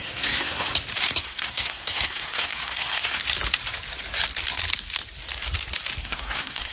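Bundle of small dry twigs being snapped and broken by hand into kindling: an irregular run of sharp little cracks and crackles with rustling of the twigs.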